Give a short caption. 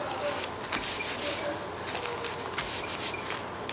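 A folded sheet of paper being rubbed over a freshly inked sumi-e painting on paper, making several dry rubbing strokes of paper on paper.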